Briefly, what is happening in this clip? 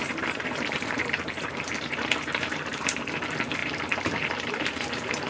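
Sukiyaki broth simmering in a pot, first muffled under its glass lid.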